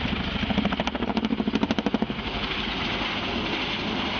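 Boeing CH-47 Chinook tandem-rotor helicopter banking overhead. Its rotor blades beat in a rapid, rhythmic chop that swells for about two seconds, then settles into the steady rush of its engines and rotors.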